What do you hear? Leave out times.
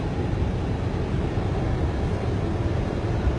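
Steady low rumble and hiss heard from inside a car's cabin as it drives through floodwater on the road.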